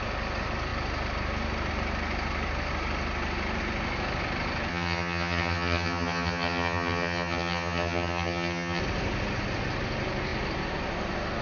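DAF LF45's 160 bhp turbo-diesel engine idling steadily.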